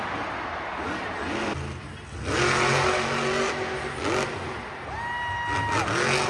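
Monster truck's supercharged V8 engine revving hard in repeated surges, its pitch climbing and falling several times over a dense roar of engine and arena noise.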